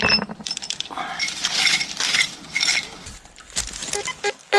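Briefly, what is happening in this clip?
Rustling and metallic clinking of handled gear and clothing.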